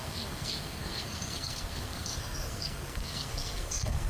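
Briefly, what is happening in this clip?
A large flock of birds calling overhead: many short, overlapping high chirps throughout.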